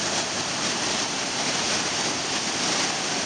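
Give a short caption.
Ocean surf breaking and washing through the shallows: a loud, steady rush of whitewater close to the microphone.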